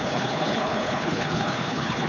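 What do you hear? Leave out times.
Jones & Shipman 540 hydraulic surface grinder started from its push-button panel and running: a steady motor hum with a constant whine.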